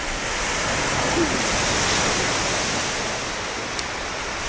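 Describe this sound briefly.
Lake Superior surf washing onto the shore.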